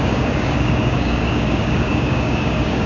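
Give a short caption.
Boat engine running steadily.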